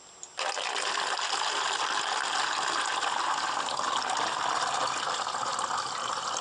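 Liquid algae culture poured through a plastic funnel into an empty 1.5-litre plastic bottle, splashing as the bottle fills. The pour starts suddenly about half a second in and runs on steadily.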